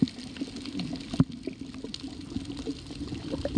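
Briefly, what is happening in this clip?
Seawater heard from a camera that goes underwater.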